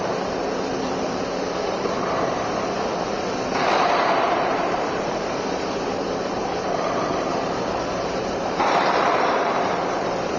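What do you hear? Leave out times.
Running machinery of a fertilizer production line, rotary drums and belt conveyors, making a steady mechanical din with a constant low hum.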